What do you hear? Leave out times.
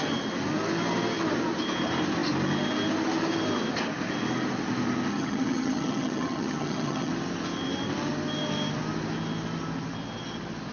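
JCB backhoe loader's diesel engine running and revving as the machine works the dirt roadbed.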